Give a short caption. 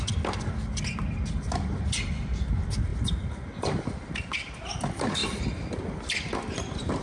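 Tennis ball struck back and forth in a rally on a hard court.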